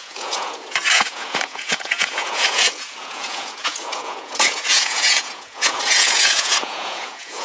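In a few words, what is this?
shovel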